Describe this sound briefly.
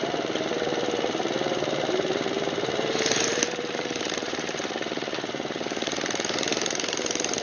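A motor running steadily, with a few sharp clicks over it.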